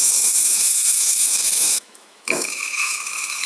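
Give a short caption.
Butter and pollock roe sizzling in a nonstick saucepan.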